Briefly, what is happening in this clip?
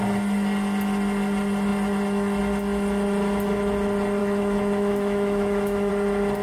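SEC-E9 automatic key cutting machine running.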